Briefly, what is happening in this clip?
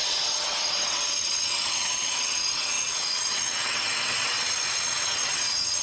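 Corded angle grinder cutting along a crack in a concrete driveway, running steadily with a high motor whine over gritty grinding. The wheel is chasing the crack, cutting it open to take a filler.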